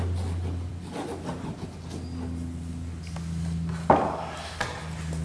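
Steady low room hum with faint scratchy rubbing, broken by a sharp knock a little under four seconds in and a smaller click just after.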